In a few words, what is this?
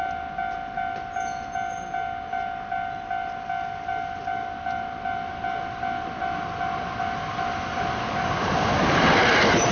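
train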